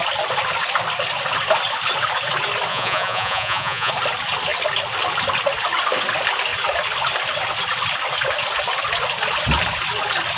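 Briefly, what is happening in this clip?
Steady trickle of running water, an even splashing hiss.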